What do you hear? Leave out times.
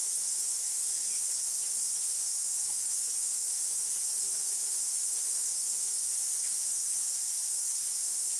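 A steady, high-pitched chorus of insects.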